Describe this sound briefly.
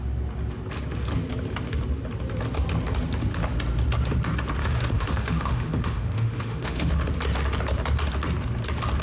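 Typing on a computer keyboard.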